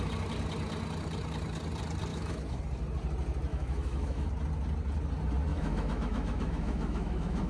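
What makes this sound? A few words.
loader engine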